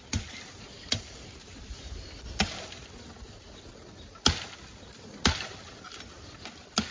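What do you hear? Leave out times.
A blade striking bamboo.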